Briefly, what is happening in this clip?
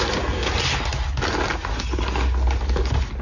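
Clear plastic bags crinkling and rustling as plastic model-kit sprues are handled and taken out of them, with irregular crackles.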